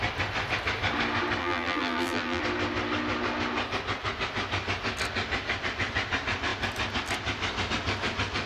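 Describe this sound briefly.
Norfolk & Western J class 611 steam locomotive working under steam, its exhaust beating rapidly and evenly, while its chime whistle sounds the grade-crossing signal.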